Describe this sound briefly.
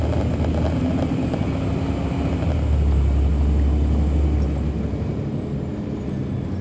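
Detroit Diesel Series 60 diesel engine of a 2002 MCI D4000 coach heard from the rear seats, working hard under acceleration.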